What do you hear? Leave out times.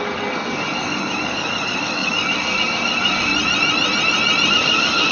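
Class 350 Desiro electric multiple unit moving along the platform.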